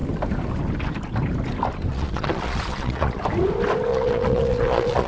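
Wind buffeting the microphone and water slapping the kayak's hull. About three seconds in, a whine from the kayak's motor drive starts low and climbs in pitch, levelling off and then stepping higher as it speeds up.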